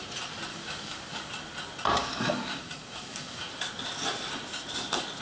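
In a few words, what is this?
workbench handling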